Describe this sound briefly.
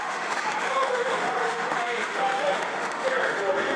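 Audience applause with cheering voices rising over the clapping.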